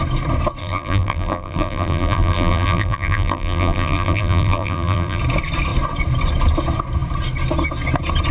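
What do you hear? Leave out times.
2011 long-travel Chevrolet Silverado driving fast on a dirt road, heard at a camera under the front end: loud, steady wind buffeting and tyre rumble on dirt, with frequent knocks and rattles from the suspension and gravel.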